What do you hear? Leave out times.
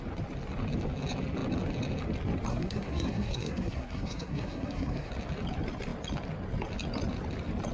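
Fat-bike tyres rolling on a wet tarmac path, heard as a steady low rumble of tyre and wind noise with small rattles from the bike.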